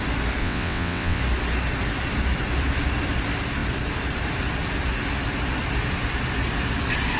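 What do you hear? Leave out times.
MAN A95 Euro 6 double-decker diesel bus running as it moves through a bus interchange.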